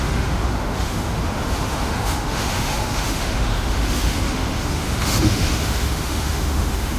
lisbon, av. da liberdade - workers cleaning street
workers cleaning street and walkways with water at night.
Lisbon, Portugal